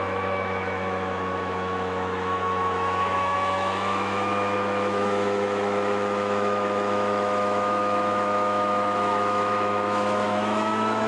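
Backpack leaf blower's gas engine running steadily at high throttle, with the rush of air through the tube; near the end the throttle is released and the engine note drops suddenly.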